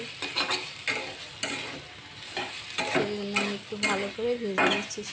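A metal spatula stirring and scraping red amaranth greens frying in oil in a steel kadai: a steady sizzle broken by repeated quick scrapes against the pan.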